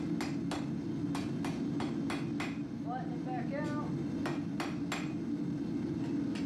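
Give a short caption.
Hand hammer striking an orange-hot mild steel bar on an anvil, in quick runs of ringing blows with short pauses between them. Under the blows runs the steady roar of a propane forge burner.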